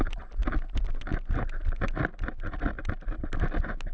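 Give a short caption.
A vizsla biting and crunching a raw carrot right against the GoPro, heard as a run of sharp cracking chews.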